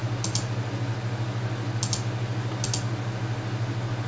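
A few sharp computer mouse clicks, each a quick press-and-release pair, about a second or so apart, over a steady low electrical hum.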